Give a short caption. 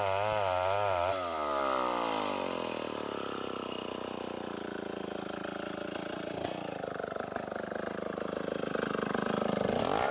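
Large two-stroke chainsaw rip-cutting a soft meranti log lengthwise, the engine at full throttle under load.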